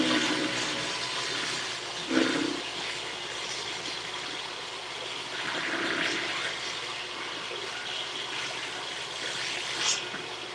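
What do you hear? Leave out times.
A machine that has been switched on runs with a steady rushing whir. Several knocks and scrapes break through it as wood and aluminum pieces are handled on the saw table.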